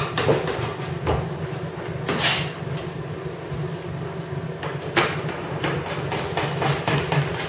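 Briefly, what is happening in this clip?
Hand fluting pliers crimping flutes into the flange of an aluminum wing rib to flatten a remaining bow: a run of small metallic clicks and clacks.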